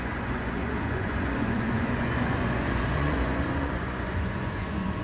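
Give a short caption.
A steady low background rumble with a few faint clicks as the doors of a Mitsubishi Triton ute are unlatched and swung open.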